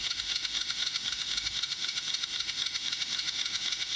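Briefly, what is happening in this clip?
Hand-made 1-inch-scale live steam traction engine running on compressed air: rapid, even exhaust beats with a hiss, steady throughout.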